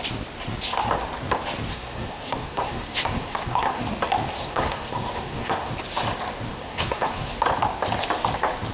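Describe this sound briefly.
Table tennis rallies: a ping-pong ball clicking off the paddles and bouncing on the table, in quick irregular strings with short pauses between points.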